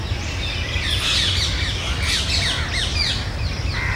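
Birds calling in the undergrowth: runs of quick, short chirps that each fall in pitch, thickest in the middle stretch. A low, steady rumble runs underneath.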